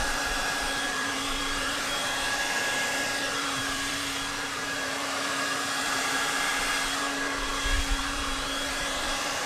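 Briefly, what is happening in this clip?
VS Sassoon Pro-Dry 2300 hair dryer running steadily: a constant rush of air over a steady motor hum, its level swelling and easing slightly as it is moved over the canvas.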